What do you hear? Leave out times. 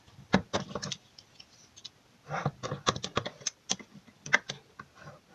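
Hand-held manual can opener turned around the rim of a tin can: rapid metallic clicking and crunching as its cutting wheel bites through the lid.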